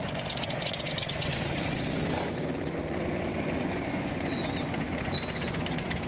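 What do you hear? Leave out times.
A stream of cruiser and touring motorcycles riding past one after another at low parade speed, their engines running loud and overlapping without a break.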